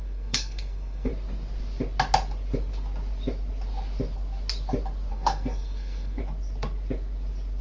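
Hand-held can opener being cranked around a baked-bean tin: a run of sharp, irregular metal clicks, about two a second, as the cutting wheel bites and the key is turned.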